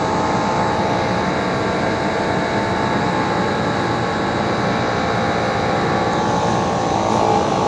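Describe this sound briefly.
Battery-driven DC motor spinning a synchronous motor in a cardboard housing, the pair running as a small AC generator with a steady whirring hum while lighting a bulb.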